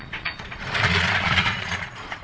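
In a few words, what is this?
ratchet wrench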